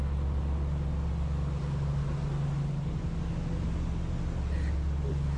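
Motorboat engine running steadily under way: a loud, even low drone with a rush of wind and water over it.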